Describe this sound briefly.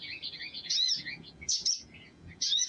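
Male olive-backed sunbird singing.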